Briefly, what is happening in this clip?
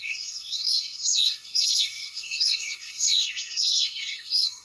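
Small songbirds chirping and singing continuously in rapid high notes.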